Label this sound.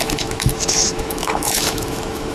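plastic card case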